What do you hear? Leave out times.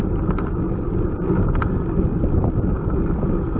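Steady wind and road noise picked up by a bicycle's handlebar camera as the bike climbs at about 10 mph, with a few faint clicks.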